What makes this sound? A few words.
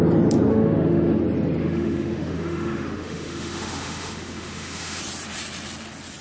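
firecracker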